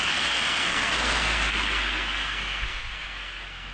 Sound effects > Vehicles
Car00060512CarSinglePassing
automobile, car, drive, field-recording, rainy, vehicle